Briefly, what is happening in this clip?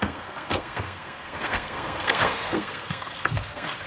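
Irregular knocks and thumps with a few brief rushing, scraping washes: things being handled and set down aboard a small fishing boat.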